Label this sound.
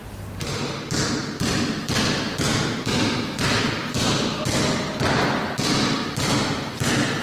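basketball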